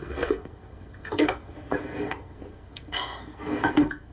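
Chopsticks and a ceramic bowl clinking on a wooden tray: about five separate clatters, the loudest near the end.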